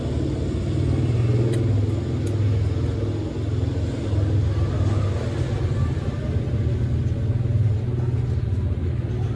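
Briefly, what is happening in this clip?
A steady low rumble.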